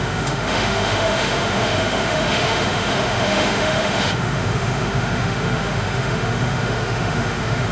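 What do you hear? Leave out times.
Steady low hum and rumble of crematorium cremator machinery.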